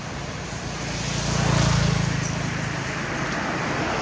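A motor vehicle passing by: a low engine hum with road noise that swells to its loudest about two seconds in, then fades.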